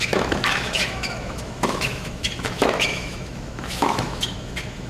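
Tennis rally on a hard court: racket strings striking the ball back and forth, with ball bounces, a sharp knock about once a second.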